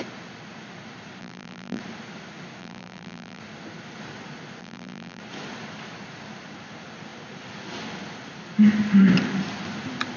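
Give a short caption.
Scattered sharp single clicks of a computer mouse and keyboard over faint steady hiss.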